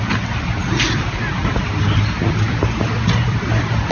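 Steady low rumble of distant road traffic, with a few faint clicks.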